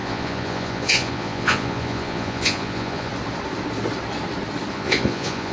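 Sharp plastic clicks from hands handling the panipuri water machine's dispensing head and working its switch and knob: five clicks spread over several seconds, the last two close together, over a faint steady hiss.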